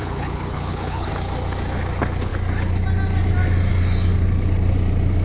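Car engine idling: a steady low hum that grows a little louder toward the end.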